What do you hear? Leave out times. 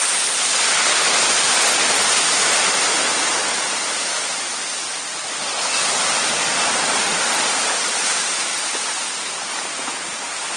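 Surf thick with slush and chunks of sea ice washing in over the beach and draining back out.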